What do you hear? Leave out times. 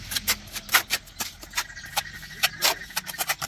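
Steel mason's trowel scraping and tapping wet cement mortar, scooping it up and working it on a hawk and onto a brick wall to build a plaster guide strip, with many sharp clicks and scrapes.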